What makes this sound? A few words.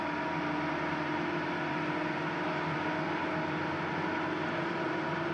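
diesel locomotive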